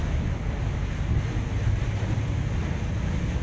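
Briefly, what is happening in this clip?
Heavy rain heard from inside a moving Scania coach: a steady hiss of rain and spray over the low, even drone of the engine and tyres on the wet road.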